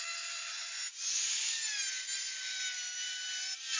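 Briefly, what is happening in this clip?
Angle grinder with a cutoff wheel scoring a shallow channel along a drawn line in a steel car fender: a high, shrill grinding whine with a wavering pitch, dipping briefly several times.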